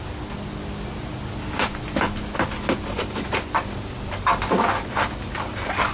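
A butter knife running around the edge of a mini springform cheesecake pan, ticking and scraping against the metal ring. There is a string of light clicks from about one and a half seconds in and a short stretch of scraping near the middle, to break the cheesecake's seal from the pan.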